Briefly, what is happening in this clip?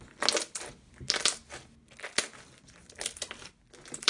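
Hands poking, squeezing and folding a thick, glossy peaches-and-cream slime, making sharp clicks and pops.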